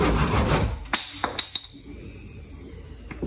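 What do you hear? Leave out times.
Hand saw cutting through a painted round wooden rod in steady back-and-forth strokes.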